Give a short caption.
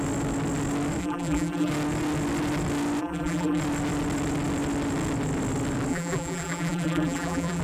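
Motor and propeller of an FPV model aircraft, heard from its onboard camera: a loud, steady buzzing drone.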